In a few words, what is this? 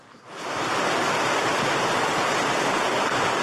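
river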